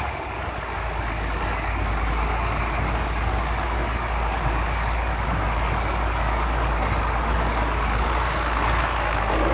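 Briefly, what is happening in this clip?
Heavy farm tractor engines running steadily under load.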